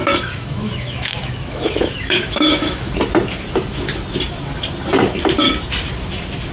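A metal spoon clinking and scraping against a ceramic bowl while someone eats, in scattered, irregular taps.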